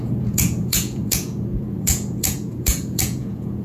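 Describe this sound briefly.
Small keychain stiletto switchblade's spring mechanism clicking as it is worked.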